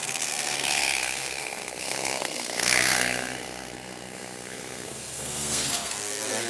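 Small two-stroke moped engines (Mobylettes) racing, their pitch rising and falling as they rev, with a louder burst of engine noise about two and a half seconds in.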